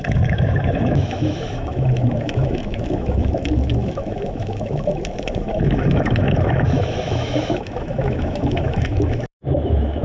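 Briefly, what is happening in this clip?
Muffled, gurgling water noise with scattered clicks, like a camera's sound in or at the water.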